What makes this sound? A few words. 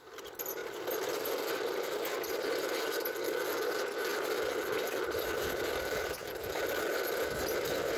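wheels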